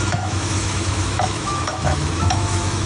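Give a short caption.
A metal spatula stirring and scraping chillies, tomato, onion and garlic in a dry wok.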